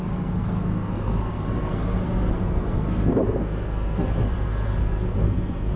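Steady low drone of an engine running at a constant speed, with a short louder sound about three seconds in.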